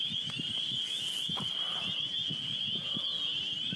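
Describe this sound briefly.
Spring peepers in full chorus: a dense, steady, high-pitched mass of peeps from many frogs at once, with the odd single rising peep standing out, the males' early-spring breeding call.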